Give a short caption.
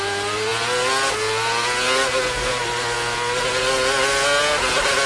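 2013 Red Bull RB9 Formula One car's 2.4-litre Renault V8 accelerating at full throttle out of a slow corner. Its high engine note climbs in pitch through each gear and drops sharply at each quick upshift.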